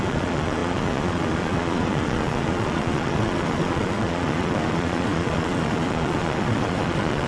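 Steady, even rushing noise with no distinct events: the background ambience of a large industrial shop building.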